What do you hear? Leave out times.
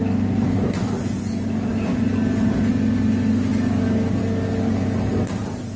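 Injection moulding machine running an unscrewing cap mould, its drive giving a steady hum.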